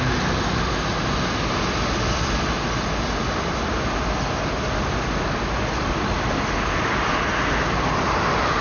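Steady hum of city road traffic mixed with the rolling of an approaching electric-hauled passenger train, a little louder near the end as the train nears.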